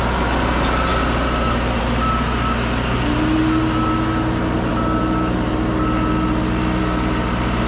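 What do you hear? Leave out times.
Tractor engine running steadily under load, driving a PTO-powered sawmill and its hydraulics: a continuous mechanical drone.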